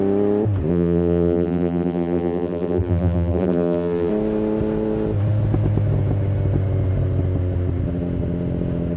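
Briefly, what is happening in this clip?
Yamaha naked motorcycle's engine pulling away at low speed. Its note rises and drops back at each of several gear changes, holds steady briefly.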